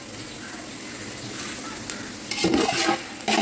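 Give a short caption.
Metal slotted skimmer scraping and knocking against a stainless steel pot while gond (edible gum) fries and puffs in hot ghee with a sizzle underneath.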